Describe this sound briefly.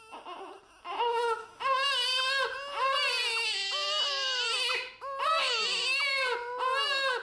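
Newborn baby crying: one long wail falling in pitch.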